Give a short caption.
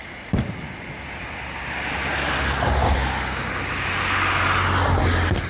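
Aerial firework shells bursting.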